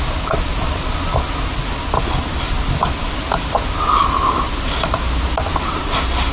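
Small screwdriver working screws into an aircraft instrument gauge's case: about eight irregular, sharp little clicks and scrapes as the screws are tightened down, over a low steady hum.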